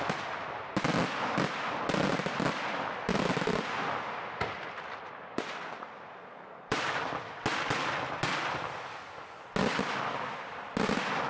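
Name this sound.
fireworks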